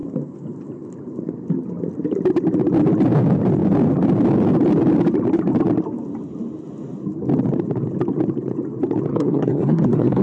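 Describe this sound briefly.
Scuba diver breathing through a regulator underwater.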